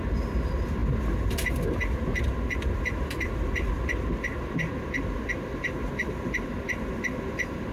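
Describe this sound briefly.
Car running slowly, heard from inside the cabin, with a steady, evenly spaced ticking of the turn-signal indicator.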